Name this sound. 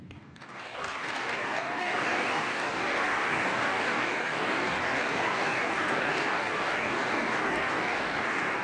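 applause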